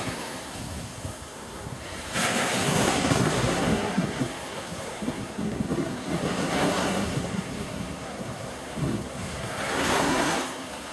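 Small waves breaking and washing up a sandy beach, the hiss of the surf swelling three times, with wind buffeting the microphone.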